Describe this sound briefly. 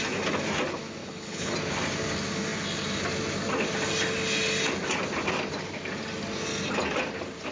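JCB JS220LC excavator heard from inside the cab: diesel engine running under load with a steady whine, while the bucket digs into broken rock with scattered knocks and scraping.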